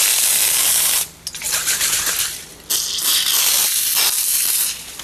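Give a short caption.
Aerosol can spraying foaming cleaner onto a copper hammer head in a string of hissing bursts.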